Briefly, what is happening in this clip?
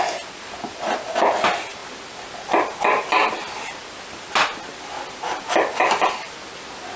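Kitchen knife slicing a red bell pepper on a wooden cutting board.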